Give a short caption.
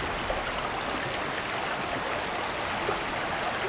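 A brook running steadily, an even rush of flowing water.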